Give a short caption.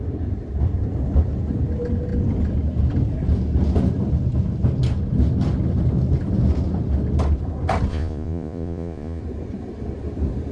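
Vintage tram running on rails: a steady low rumble of wheels on track.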